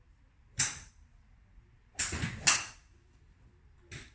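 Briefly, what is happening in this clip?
A series of sharp cracks of golf clubs striking balls at a driving range.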